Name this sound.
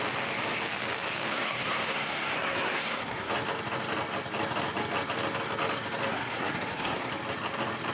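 spray gun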